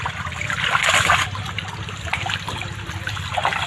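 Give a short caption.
Shallow muddy water trickling through a narrow channel into a pool.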